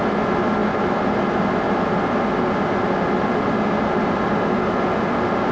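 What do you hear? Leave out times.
A steady low hum and hiss of background noise, even throughout, with no distinct knocks or splashes.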